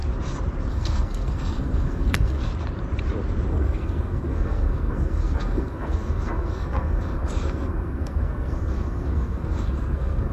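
Two puppies play-fighting, with scattered small clicks and scuffs over a steady low rumble.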